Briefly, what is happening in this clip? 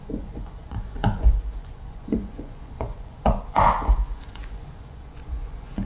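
Irregular clicks and taps of pliers against the small metal-and-plastic brush holder of a Valeo car alternator as it is handled and worked, with one sharper click late on.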